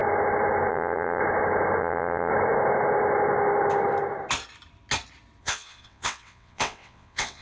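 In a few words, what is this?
angle grinder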